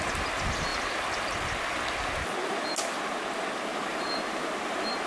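Steady rushing noise, with wind rumbling on the microphone until it stops abruptly about two seconds in, and one sharp click a little later.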